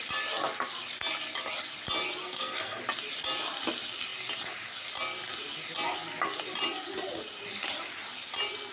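Chopped onions sizzling in hot oil in a metal kadai, stirred with a wooden spatula that scrapes and knocks against the pan at irregular intervals, some knocks leaving a brief ring. The onions are being fried until reddish-brown.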